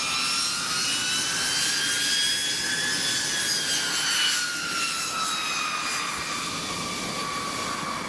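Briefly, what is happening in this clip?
Boeing B-52H Stratofortress's TF33 turbofan jet engines running at ground power, a high whine over a rushing rumble.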